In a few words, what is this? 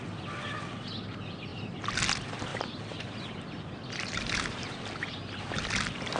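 bird bathing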